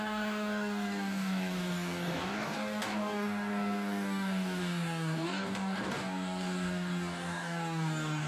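Mercedes-AMG GT Black Series twin-turbo flat-plane V8 with catless downpipes running on a chassis dyno, its note sagging steadily and then jumping back up with a short crack about every three seconds, three times, like downshifts as it slows through the gears. A thin high whine falls steadily underneath.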